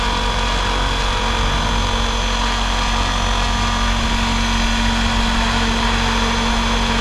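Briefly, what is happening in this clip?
Electric Logo 700 RC helicopter running steadily, a high whine from the motor and drivetrain over the rotor's whir.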